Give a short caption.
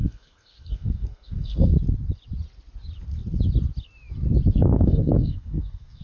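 Wind buffeting the phone's microphone in irregular low gusts, with faint quick ticks higher up.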